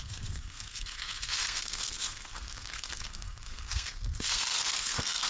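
Dry oak leaves crackling and rustling as hands scoop and press them over a flat rock. The loudest rustle comes about four and a half seconds in.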